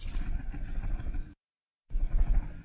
dh flutter collection
I took a plastic ruler and went crazy with it in front of my microphone.